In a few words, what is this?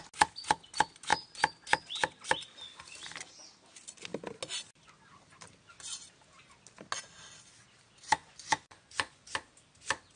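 knife chopping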